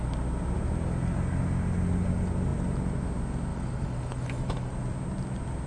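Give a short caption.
Car engine running, heard from inside the cabin.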